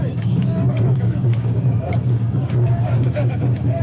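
Mikoshi bearers chanting as they carry the portable shrine: many voices overlapping in short rising-and-falling calls over a steady crowd rumble, with scattered sharp clicks.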